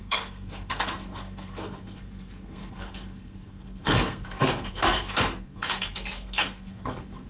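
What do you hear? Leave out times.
Plastic front cover of a split-type air conditioner's indoor unit being worked loose by hand.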